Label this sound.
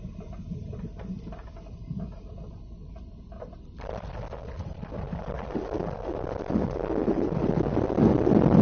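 jet engine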